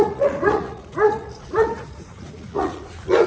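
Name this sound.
dog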